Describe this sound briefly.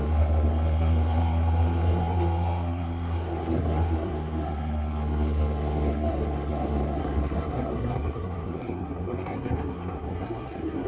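Car driving slowly in gear: a steady engine and road drone under a high, wavering whine from the H1R4 gearbox that rises and falls with road speed. The whine is the sign of a whining, worn gearbox.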